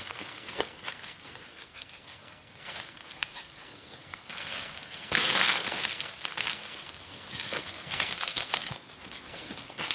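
Irregular crinkling and scraping handling noises, a run of short scratchy strokes with louder crunching bursts about five seconds in and again near the end.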